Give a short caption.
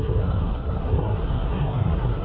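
Single-cylinder four-stroke engine of a 13 hp rental kart, running continuously under way and heard from on board. It is a loud, dense drone that holds steady with no clear revving up or down.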